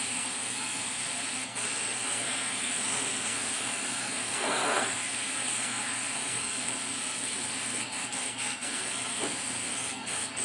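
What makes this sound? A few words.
spray gun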